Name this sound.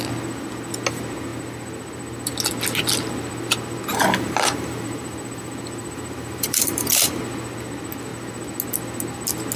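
folding fan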